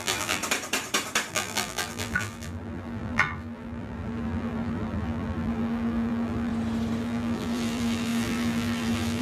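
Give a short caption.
Eggs being whisked fast in a stainless-steel bowl.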